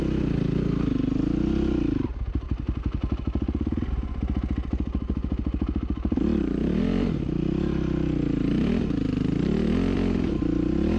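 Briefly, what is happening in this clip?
Honda CRF450R single-cylinder four-stroke dirt bike engine, its revs rising and falling over and over as it is ridden slowly over rocks. Knocks and clatter come from the bike working over the stones.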